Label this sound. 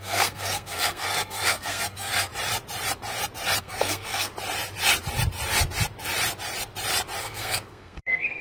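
paintbrush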